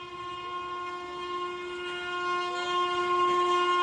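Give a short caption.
An Indian Railways locomotive sounds one long, unbroken horn blast as it approaches, growing steadily louder.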